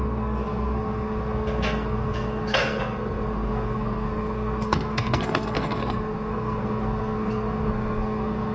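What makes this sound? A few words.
welding arc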